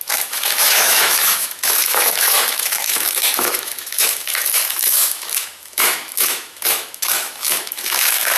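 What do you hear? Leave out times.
Paper and plastic packing tape being torn and crumpled off a parcel, an irregular run of ripping and crinkling bursts.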